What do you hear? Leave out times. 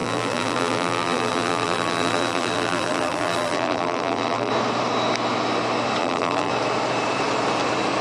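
Jet aircraft noise on an airport apron: a steady roar with a constant high turbine whine, unchanging throughout.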